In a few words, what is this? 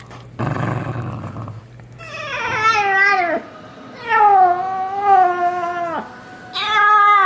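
dog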